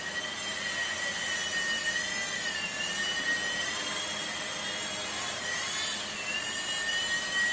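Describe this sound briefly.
Blade mSR micro RC helicopter's small electric motors whining, the pitch wavering up and down as it flies, over the steady rush of a pedestal fan.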